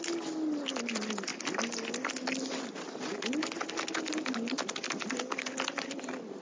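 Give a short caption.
Wet clay squelching and popping under bare feet as it is trodden and mixed: many small, sharp, irregular pops. Under them runs a faint low tone that rises and falls over and over.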